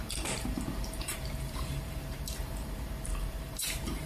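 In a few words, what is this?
cutlery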